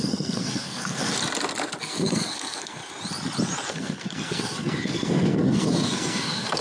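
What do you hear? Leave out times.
Castle 2650 kV brushless motor of a Kyosho DRX RC rally car whining up and down in pitch as the throttle is worked, over tyres scrabbling on loose dirt and gravel.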